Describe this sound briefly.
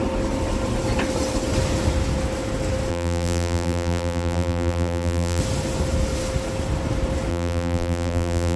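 Combine harvester running steadily under load while harvesting soybeans, heard from inside the cab: an even engine and machinery rumble with a steady whine held throughout.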